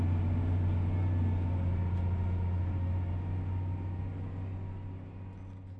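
John Deere 7R 290 tractor's six-cylinder diesel engine running steadily under way, a deep drone heard from inside the cab. It fades away over the last few seconds.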